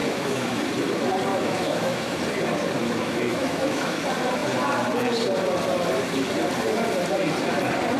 Soundscapes > Urban
Ten minutes at: the Square in the morning
Field recording taken in the square of a small mountain village in the Maritime Alps in Italy, at 10 a.m., when the few people present are shopping in the shop and having breakfast at the bar. In the background, the sound of coffee cups and glasses, people talking, the trickling of a fountain, birds (Italian sparrows, swallows) and the slow flow of quiet life.
mountain, water, breakfast, field-recording, people, fountain, coffee, square